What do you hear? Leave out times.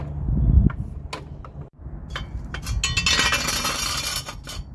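Metal hand tools clinking and rattling as they are handled.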